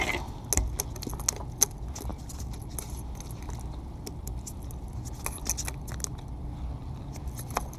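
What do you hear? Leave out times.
Small metal pliers clicking and jacket fabric rustling as they are handled, over a steady wind rumble on the microphone.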